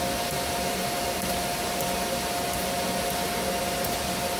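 Steady machine hum with two steady tones, overlaid by a few faint, sparse clicks of keys being pressed one at a time on a Lenovo T480 laptop keyboard.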